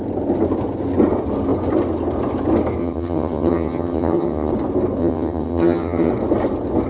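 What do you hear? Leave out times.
Volkswagen Kombi van's engine running steadily under load as it climbs a dirt road, with tyre and body rattle noise, heard from inside the cab.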